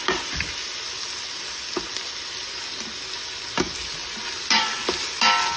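Chopped onions and red bell peppers sizzling in oil and butter in an Instant Pot's stainless steel inner pot on sauté, stirred with a wooden spoon. The spoon knocks and scrapes against the pot several times, the two loudest knocks near the end ringing briefly.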